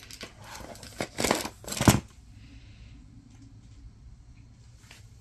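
Small camping odds and ends being handled and shifted about in a storage bin: a few short rustles and knocks in the first two seconds, the loudest about two seconds in, then quiet room tone.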